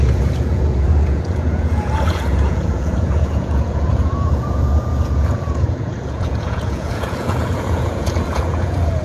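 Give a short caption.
Wind buffeting the microphone as a steady low rumble, over open water lapping around a canoe.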